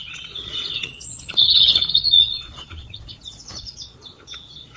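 Songbirds singing: a run of high chirps and trills, loudest about two seconds in.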